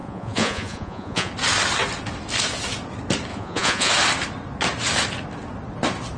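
UGG boots stomping on loose magazine pages on concrete: the paper crinkles and crumples underfoot in short bursts, mixed with sharp thuds of the soles, about a dozen in an uneven rhythm.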